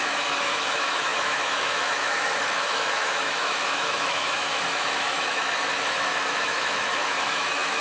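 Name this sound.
hair dryer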